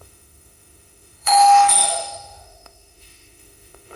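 Doorbell chime ringing once with a two-note ding-dong, a higher note then a lower one less than half a second apart, starting about one and a half seconds in and fading out within about a second.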